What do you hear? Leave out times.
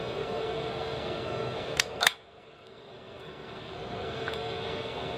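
Steady drone of a neighbour's leaf blower with a held hum.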